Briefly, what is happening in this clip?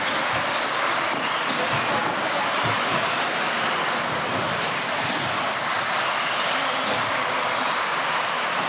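Several 1/10-scale electric 2WD modified buggies racing on an indoor carpet track: a steady, dense mix of motor whine and tyre noise, with occasional short clicks.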